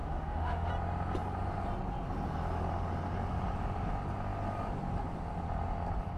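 Yamaha motorcycle engine running steadily at cruising speed, heard from the rider's seat together with wind and road noise.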